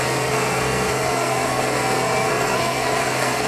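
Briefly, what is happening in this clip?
Steady machinery noise from a dry-batch concrete plant's dust collectors: fan motors running with a constant hum and several steady whining tones.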